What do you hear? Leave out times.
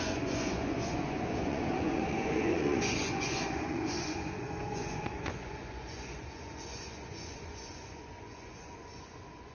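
A Koleje Śląskie electric multiple unit passenger train approaches with a steady high whine that grows louder.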